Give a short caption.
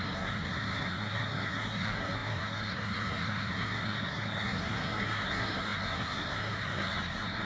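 Harley-Davidson Fat Bob's V-twin engine running steadily at highway cruising speed, heard from the handlebars with heavy wind and road noise over it.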